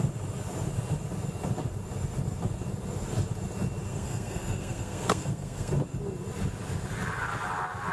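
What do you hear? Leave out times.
Light ski plane's noise.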